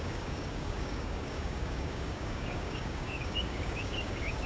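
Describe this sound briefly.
Outdoor valley ambience.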